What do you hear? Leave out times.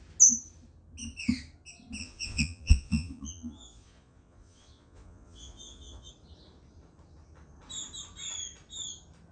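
Female green-winged saltator (trinca-ferro) calling: short high chirps, mostly in pairs and quick series, with a few louder single notes, the calls of a female soliciting mating.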